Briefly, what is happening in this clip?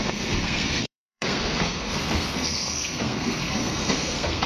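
Passenger train running, heard from an open coach doorway: steady rumble and rush of wheels on the rails with wind, and light clicks over the rail joints.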